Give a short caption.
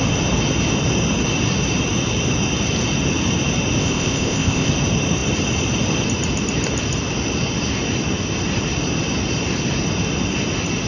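Crickets and other night insects calling in a steady chorus of high trills, over a steady low rush of water spilling over the nearby river dam.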